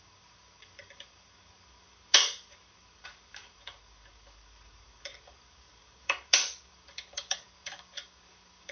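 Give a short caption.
Sharp metal clicks and clacks as a small screwdriver and loose metal parts knock against an open hard drive's head actuator and magnet assembly.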